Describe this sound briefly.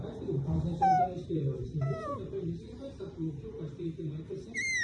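A pet otter vocalizing while being stroked: continuous low, rapid chattering broken by three high squeals that fall in pitch.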